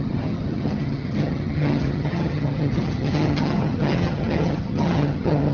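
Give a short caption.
London Underground S7 Stock train heard from inside the carriage while running along the track.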